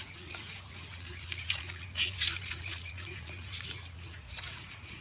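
Plastic food wrap crinkling in quick, irregular crackles as a tube of it, filled with black powder, is rolled and squeezed tight by hand to make a slow fuse. A steady low hum runs underneath.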